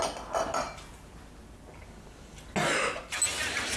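A woman coughing in a few short bursts right after swallowing a spoonful of a thick blended drink, then a louder rush of noise about three seconds in, followed by a light clink.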